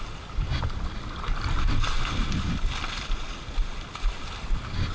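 Water splashing as buckets of river water are thrown over an elephant and people wade in the shallow river, with a louder splash about two seconds in.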